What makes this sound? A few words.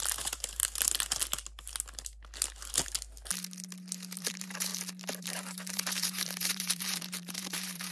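snack wrapper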